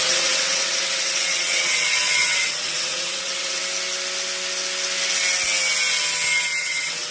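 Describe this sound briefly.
High-speed power tool cutting a bolt down to length.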